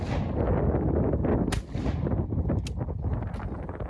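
Two shotgun shots fired less than two seconds apart, each a sharp report with a short ringing tail, followed by two fainter sharp cracks near the end. Wind buffets the microphone throughout.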